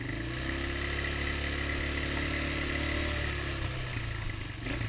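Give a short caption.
Small ATV engine idling.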